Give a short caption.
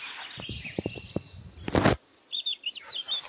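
A small songbird sings a quick descending run of high chirps.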